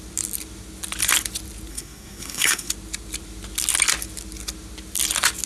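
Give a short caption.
Heart-shaped pieces of slime being pushed and peeled out of a flexible plastic ice-cube tray.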